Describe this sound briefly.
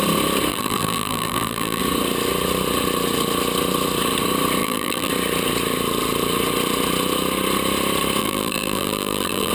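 Go-kart engine heard from on board, running hard with its revs repeatedly falling and rising as the kart laps.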